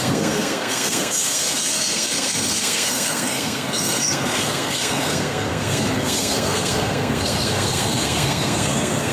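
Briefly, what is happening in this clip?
Freight train cars rolling past, with steady wheel noise, repeated clicks, and short high-pitched squeals from the wheels throughout.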